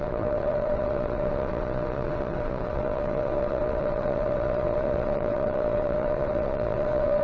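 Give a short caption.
Claas Jaguar 830 self-propelled forage harvester working, heard from inside the cab.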